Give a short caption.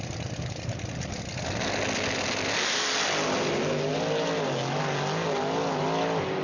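Two drag-racing cars' big V8 engines running loudly side by side at the starting line.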